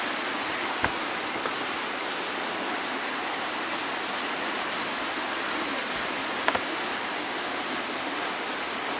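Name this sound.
waterfall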